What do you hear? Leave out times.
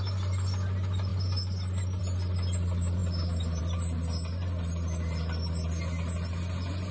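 Komatsu D51PX bulldozer's diesel engine running steadily at working load, with a few faint knocks.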